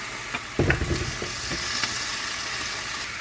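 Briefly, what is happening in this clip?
Flounder fillets sizzling as they pan-fry, a steady hiss that starts suddenly and carries on.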